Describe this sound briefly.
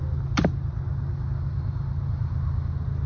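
Low, steady rumble of an approaching diesel locomotive, growing gradually louder.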